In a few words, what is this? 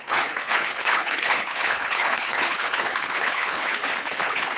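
applause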